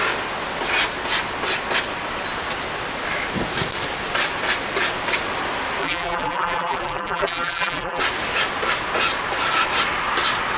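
Small paintbrush stroking paint onto a cardboard box: a run of short, scratchy brushing strokes, with one sharp click about three and a half seconds in.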